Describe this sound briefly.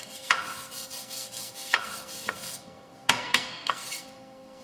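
Wire brush scrubbing the steel face of a homemade sawmill's band wheel.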